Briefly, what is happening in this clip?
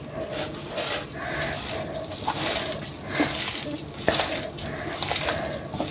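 A hand squeezing and mixing shredded boiled chicken in a ceramic dish.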